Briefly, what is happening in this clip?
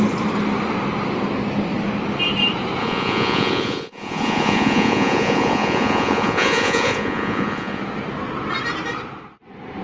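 Highway traffic: heavy trucks and a bus passing close by, with engine and tyre noise and short horn toots several times. The sound cuts off and restarts a few times.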